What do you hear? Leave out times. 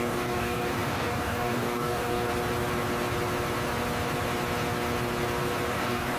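Steady mechanical drone.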